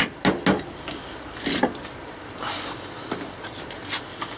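A blade being worked into a lightning arrester's rubber and resin housing: four sharp knocks in the first second, then a few short scrapes as it cuts and prises at the tough material.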